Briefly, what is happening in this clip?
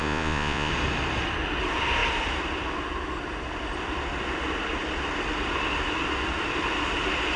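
Airflow rushing over the microphone of a paraglider pilot's camera in steady flight, a low rumbling noise that swells now and then with gusts.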